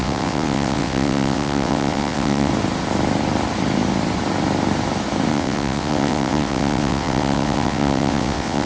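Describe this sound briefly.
Russian blue kitten purring softly and steadily while its paws are being massaged: a continuous low, fast-pulsing rumble.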